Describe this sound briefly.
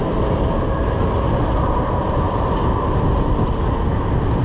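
Steady wind rush over the microphone and the tyres of a Brompton folding bike rolling along the tarmac, ridden through a road tunnel.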